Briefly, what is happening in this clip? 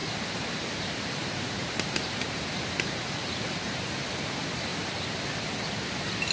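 A metal pot lid and stirring spoon clinking against a cooking pot, a few short clinks scattered through, over the steady rush of running stream water.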